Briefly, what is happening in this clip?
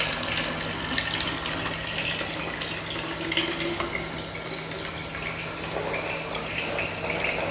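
Lukewarm water poured in a steady stream from a stainless steel kettle into a narrow-necked glass bottle, its tone rising slowly in pitch as the bottle fills.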